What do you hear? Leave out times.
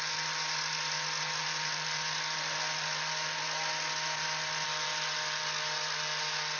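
Motor-driven wire wheel brush spinning against rusted steel snips parts, scouring off the rust: a steady motor whine under a dense scratchy hiss.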